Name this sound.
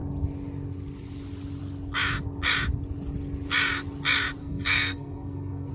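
crow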